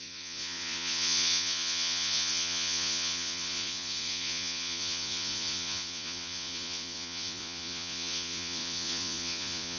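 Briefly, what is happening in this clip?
Marinated vetki (Asian sea bass) steaks sizzling in shallow oil in a frying pan on low-medium heat.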